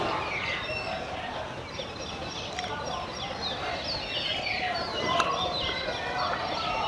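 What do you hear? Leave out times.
A flock of birds chirping and chattering, many short calls overlapping without a break.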